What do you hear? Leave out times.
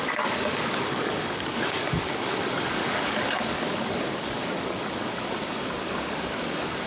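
Someone pushing through dense undergrowth on foot.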